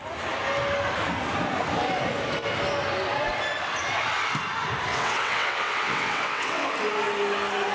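Live game sound in a gym: a crowd's noise and shouting voices, with a basketball bouncing on the hardwood floor.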